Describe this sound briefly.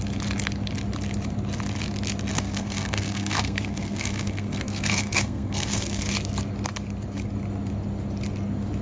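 Hands handling headphone packaging: paper and plastic rustling and crinkling, light scrapes and scattered clicks.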